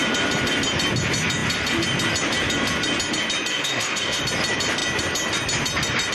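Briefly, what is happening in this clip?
Freight train cars rolling past at close range: a steady rattle and clatter of steel wheels and trucks on the rails, with thin high-pitched ringing tones in it.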